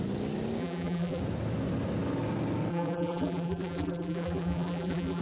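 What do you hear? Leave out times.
A steady stream of large cruiser and touring motorcycles rumbling past at parade speed. Individual bikes' engine notes rise and fall in pitch as they go by and shift gears.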